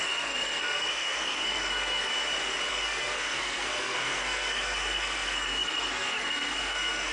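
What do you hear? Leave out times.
Asian Paints handheld wall sanding machine, a round-pad putty sander, running as it sands dry wall putty, with a steady high motor whine.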